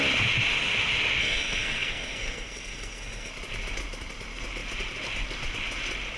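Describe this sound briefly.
Off-road race vehicle's engine, heard from an onboard camera. It revs up and down repeatedly as the rider works the throttle over a rough, dusty dirt track, over steady wind rush and clatter from bumps.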